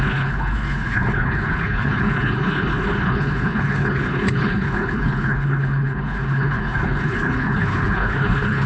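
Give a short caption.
Off-road racing truck engine running hard at high revs, loud and steady, with small shifts in pitch.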